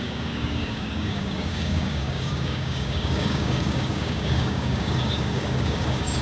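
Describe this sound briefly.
Front-mounted diesel engine of a Mercedes-Benz OF-1519 city bus heard from inside the cabin while driving.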